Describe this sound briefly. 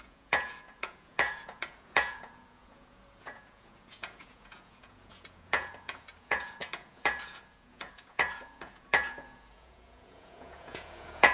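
A sheet-steel repair panel being worked through an English wheel: a string of sharp metallic ticks and pings, irregularly spaced, each ringing briefly.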